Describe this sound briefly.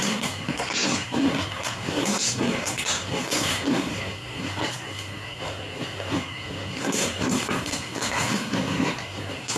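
Fluffy slime made with shaving foam being squeezed and kneaded by hand.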